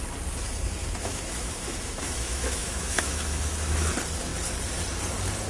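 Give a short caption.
Pork spare ribs sizzling and crackling on a charcoal grill as they are basted with barbecue sauce.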